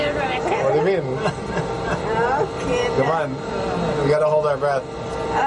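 People talking and chattering inside a small aerial tram cabin, with a steady hum underneath.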